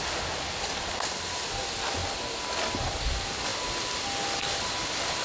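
Steady outdoor hiss, with a faint thin tone that comes and goes and a single sharp click about a second in.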